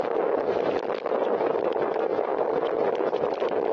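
Steady rushing noise of a bicycle rolling along a wet road: tyre hiss on the wet pavement and wind on the bike-mounted camera, with many small ticks and rattles mixed in.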